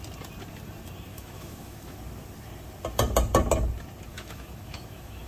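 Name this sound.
handling noise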